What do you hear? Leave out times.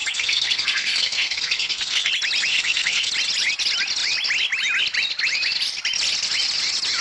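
Bird-lure recording of many small birds in a noisy, agitated chorus: rapid high-pitched chirps and chatter overlapping without a break. It is the kind of 'ribut' flock commotion that trappers play to draw birds in.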